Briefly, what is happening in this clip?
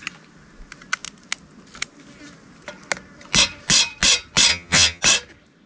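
A large knife cutting through the shell of a cooked crayfish tail on a wire grill.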